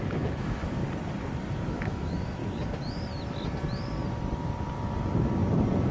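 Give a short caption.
Wind buffeting the microphone, over the faint steady drone of a distant Miki 300 diesel railcar running along the line.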